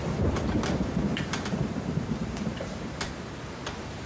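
Scattered small clicks and taps from hands working a small object, over a low, uneven rumble.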